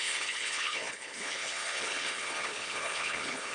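Corded DeWalt reciprocating saw running steadily with a bent blade, cutting through a welded aluminium flange to take it off flush with the frame; the rasp of the blade in the metal dips briefly a little after half a second in.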